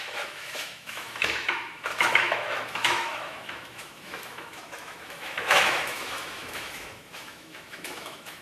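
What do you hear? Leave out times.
Irregular handling noises: rustling, clicks and knocks of plastic as a seedling heat mat is unpacked and laid on a countertop under plastic seed trays.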